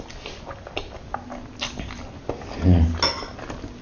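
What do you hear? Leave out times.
Close-up eating sounds: a metal fork and spoon clinking and scraping against a ceramic noodle bowl and a stone mortar plate, with irregular sharp clicks, a few louder, between bouts of chewing.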